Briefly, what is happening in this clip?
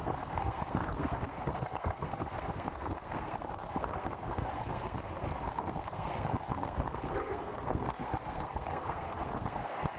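Steady wind noise buffeting the microphone of a handlebar-mounted phone on a moving road bike, with a constant rushing hum from the ride.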